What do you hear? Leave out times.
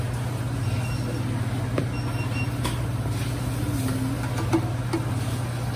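Steady low mechanical hum of kitchen equipment at a flat-top griddle station, with a few light clicks of a metal spatula against the steel griddle.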